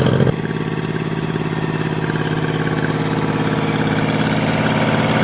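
Honda 30 HP three-cylinder four-stroke outboard idling steadily out of the water on a garden-hose flushing fitting, after its three carburetors have been cleaned. The sound drops a little in level about half a second in.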